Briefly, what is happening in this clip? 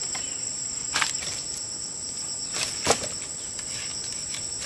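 Steady, high-pitched insect chorus, two constant trills.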